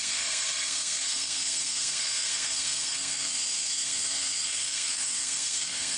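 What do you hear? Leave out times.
A CO2 laser engraving machine cutting 3 mm plywood gives off a steady hiss, which fits the air assist blowing through the cutting head, over a low steady hum.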